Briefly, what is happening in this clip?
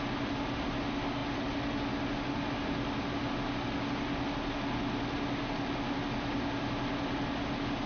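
A steady mechanical hum with a constant low tone and an even hiss, unchanging throughout.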